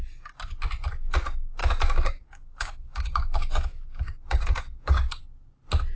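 Typing on a computer keyboard: an irregular run of key presses that stops a little after five and a half seconds in.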